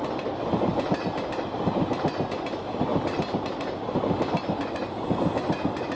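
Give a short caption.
A long rake of converted ICF motor-car carrier wagons rolling past at speed. The wheels clatter over the rail joints in a steady, repeating clickety-clack over a continuous rumble.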